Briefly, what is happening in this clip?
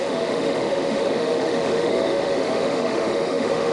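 Propane torch burner firing steadily into a thermalite-block gas forge, a loud even rush of flame that heats an old file for annealing.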